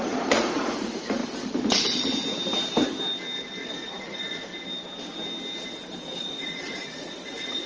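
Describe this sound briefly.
Spiral paper tube making machine running.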